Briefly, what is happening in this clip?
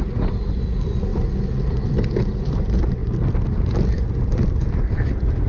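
Wind rushing over the microphone of an action camera on a road bike racing in a bunch at 20 to 29 mph: a steady, loud low rumble.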